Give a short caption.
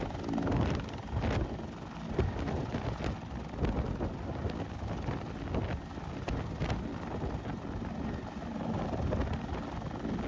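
Bell CH-146 Griffon (Bell 412) twin-turboshaft helicopter hovering low overhead, its four-blade main rotor beating rapidly over the steady turbine and rotor-wash noise.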